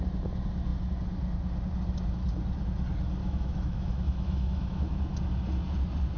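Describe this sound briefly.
CSX diesel locomotive's engine running steadily, a low rumble with a steady hum, with a few faint scattered clicks.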